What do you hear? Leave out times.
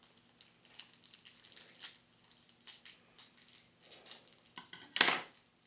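Small plastic toy pieces and their wrapping handled and opened by hand on a tabletop: scattered light clicks, taps and rustles.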